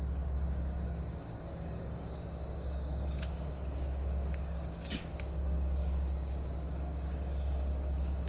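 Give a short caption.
Outdoor ambience.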